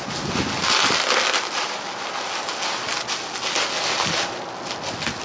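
Plastic bubble wrap crinkling and crackling as hands pull and crumple it off a portable cassette boombox. There are many small crackles throughout, and a louder crunch about a second in.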